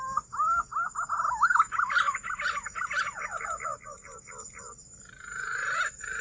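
Green pigeon (punai) call imitated by mouth to lure the birds: one long rising note, then a fast run of warbling notes, then a few harsher, breathier notes near the end that cut off suddenly.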